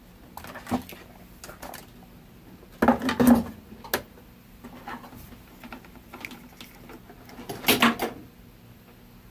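Clicks and clatter of test leads, alligator clips and a small capacitor being handled and clipped onto a capacitance meter, in scattered bursts with the loudest clatter about three and a half seconds in and again about seven and a half seconds in. A faint steady hum runs underneath.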